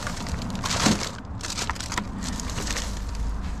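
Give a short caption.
Plastic trash bags rustling and crinkling steadily as hands dig through them, with frequent small crackles and knocks of packages.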